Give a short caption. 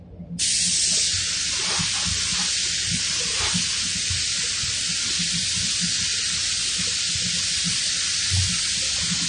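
Gravity-feed spray gun hissing steadily as clear coat is sprayed onto car body panels.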